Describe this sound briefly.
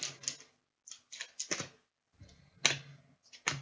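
Foil wrapper of a Panini Select 2016-17 soccer card pack being torn open and crinkled.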